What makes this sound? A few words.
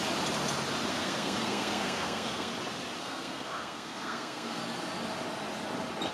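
train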